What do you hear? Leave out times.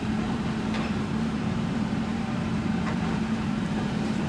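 Heavy earthmoving machinery with its diesel engine running steadily.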